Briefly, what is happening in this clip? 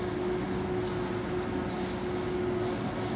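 Steady road traffic: motor vehicles passing on a busy road.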